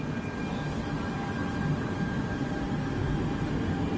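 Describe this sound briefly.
Barcelona metro electric trains in an underground station.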